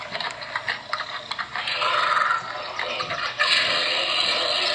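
Soundtrack of a home video played back through a phone's small speaker: rough, scratchy noise with scattered clicks, growing denser and louder for the last second and a half.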